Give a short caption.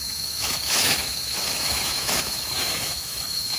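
Crickets or similar insects droning steadily on one high tone, with four short rustling scrapes of hands and a blade digging through dry leaf litter and soil.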